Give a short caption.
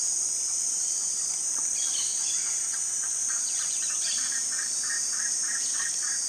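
Steady high-pitched insect drone, over repeated short scratching and rustling in dry leaves and soil as a nine-banded armadillo roots with its snout and claws.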